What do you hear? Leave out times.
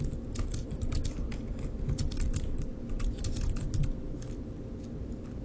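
Typing on a computer keyboard: quick runs of keystrokes with a few brief pauses.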